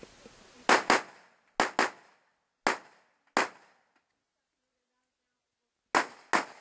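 AR-15 rifle firing about ten sharp shots, mostly in quick pairs, with a pause of about two seconds near the middle.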